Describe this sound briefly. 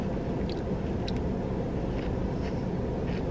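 Coleslaw being chewed, with small clicks of a plastic spoon in a plastic cup, over a steady low hum inside a car.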